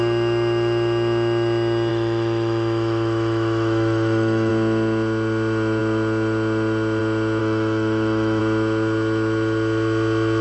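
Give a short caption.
Electric motor and propeller of an Eagle II RC trainer plane in flight: a loud, steady whine made of several tones at once, heard close up from a camera on the plane.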